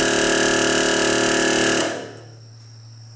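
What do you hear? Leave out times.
Pneumatic air hammer (air chisel) fitted with a 3/4-inch socket, driving a copper ground rod into the ground with a steady, rapid hammering.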